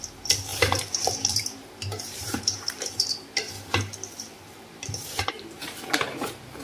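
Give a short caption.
Wooden spoons mixing sliced green mango and sugar in a stainless steel bowl.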